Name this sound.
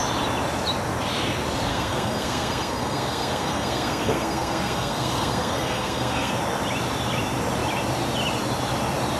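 bird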